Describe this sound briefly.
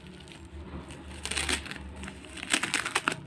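Plastic bubble wrap crinkling and crackling as it is handled and peeled off a box.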